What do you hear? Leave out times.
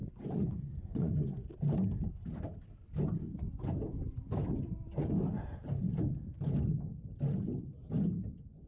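Small waves slapping against the hull of a flat-bottom boat.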